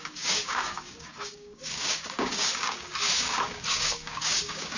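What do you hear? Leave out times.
A short-handled bundle broom of dry grass sweeping a bare earth floor.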